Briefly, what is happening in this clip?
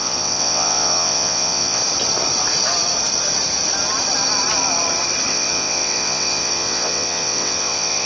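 Crickets trilling steadily in high-pitched bands, with a few faint ticks.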